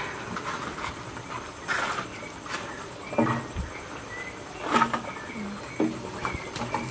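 Corn tortillas deep-frying in hot oil, crackling and sizzling as they crisp into tostadas, with scattered sharp clicks and scrapes as a plastic spatula turns them in the metal pan.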